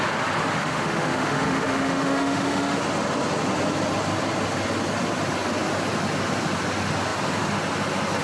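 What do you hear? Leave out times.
Lowered 1957 Dodge pickup rat rod's engine idling steadily.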